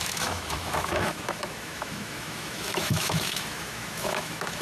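A catch of small fish and shrimp being shaken out of a mesh net bag into a plastic bucket: irregular clattering taps and wet patter against the plastic, in several bursts, the loudest about three seconds in.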